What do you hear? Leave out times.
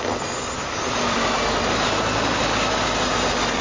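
Mercedes-Benz Arocs tipper truck's diesel engine running under load as it drives over gravel, heard in several spliced shots whose engine note and noise change suddenly from one to the next.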